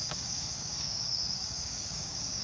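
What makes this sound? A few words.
insects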